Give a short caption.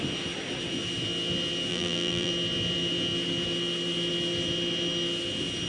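Rock&Rocker electric pressure washer running with a steady whine while spraying water through its 25-degree tip to rinse soap off a car wheel, the spray hissing.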